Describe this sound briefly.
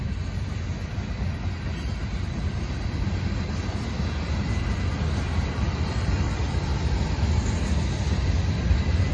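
Freight train cars rolling past on the rails: a steady low rumble that grows gradually louder.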